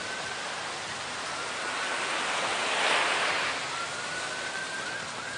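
A faint, distant emergency-vehicle siren wailing with a slowly rising pitch, then a few quick whoops near the end. A rushing swell of noise builds and peaks about halfway through.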